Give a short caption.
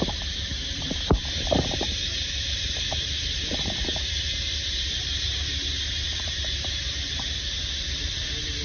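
Outdoor ambience: a steady low wind rumble on the microphone under a faint, steady high insect buzz.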